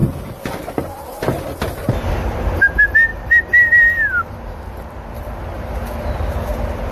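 A few sharp knocks, then a short whistled phrase: quick notes stepping upward, ending in one held note that drops away.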